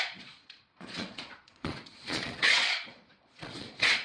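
Packing noises: a cardboard box and plastic bags being handled as a parcel of dried wood ear and mushrooms is packed, in several separate bursts of rustling and scraping.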